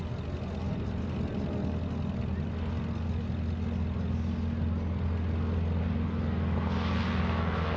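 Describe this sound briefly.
North American SNJ-2 Texan's Pratt & Whitney R-1340 nine-cylinder radial engine at full power as the plane takes off and climbs toward the microphone, steadily louder.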